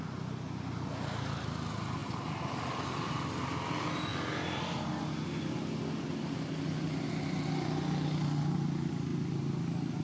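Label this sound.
vehicle engine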